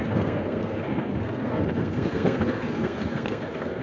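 Wind buffeting the microphone of a camera on a moving mountain bike, a steady low rushing rumble with a few faint clicks from the bike and trail.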